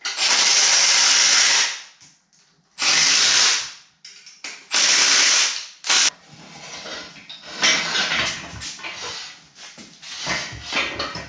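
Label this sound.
drill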